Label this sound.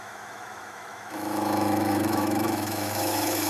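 wood lathe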